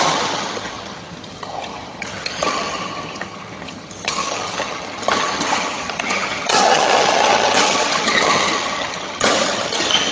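Badminton rally: a string of sharp racket-on-shuttlecock hits every second or two, ringing in a large hall, the loudest about six and a half seconds in.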